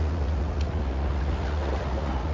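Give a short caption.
Sea swell surging and washing against a rocky shoreline.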